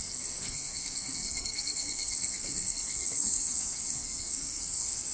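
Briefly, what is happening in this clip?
A steady, unbroken high-pitched insect chorus, with faint footsteps on the treads of a metal staircase beneath it.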